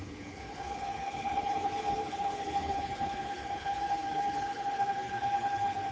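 Hanshin 5500 series electric train running slowly into the station, with a strong, steady high whine over the low rumble of the wheels; the whine sets in about half a second in and slides down in pitch near the end as the train slows.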